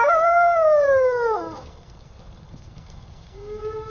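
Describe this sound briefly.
Canine howling, like wolves: three long howls. The first opens with short rising yelps.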